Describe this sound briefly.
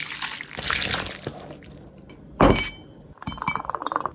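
Plastic sachets rustling and crinkling as they are pulled out of a cardboard instant-noodle box.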